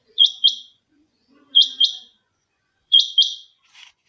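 Caged quail calling: three loud double-note calls, each two sharp whistled notes in quick succession, repeated a little over a second apart.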